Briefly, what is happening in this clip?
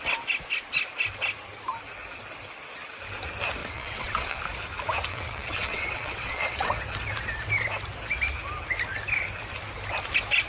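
Birds chirping and calling, scattered short whistles with two quick runs of repeated notes, over a steady high-pitched drone.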